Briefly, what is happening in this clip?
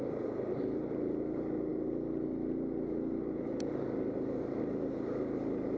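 Coleman CT200U mini bike's single-cylinder four-stroke engine running while it is ridden over snow and slush.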